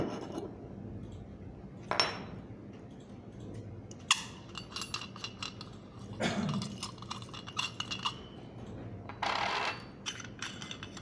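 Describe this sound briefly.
Metal pieces of a zinc alloy herb grinder clinking and knocking as it is taken apart and its parts are set down on a wooden table, with a few short scraping, rattling stretches between.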